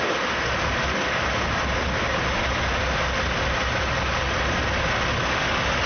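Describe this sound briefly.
Heavy diesel engines of Kenworth semi-trucks running as they roll past at low speed.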